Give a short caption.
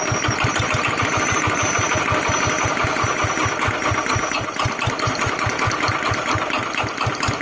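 Mitsubishi 11 single-cylinder, water-cooled horizontal diesel engine running unloaded, with a steady, even, rapid firing beat.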